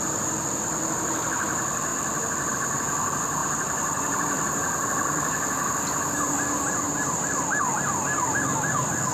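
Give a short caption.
Steady high-pitched chorus of insects, crickets or similar, with a distant emergency-vehicle siren wailing, its pitch slowly rising and holding.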